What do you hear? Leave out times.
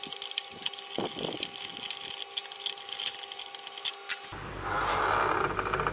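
Light metallic clicks and taps of a screwdriver and a steel bracket being fitted to a cheap sliding mitre saw's head.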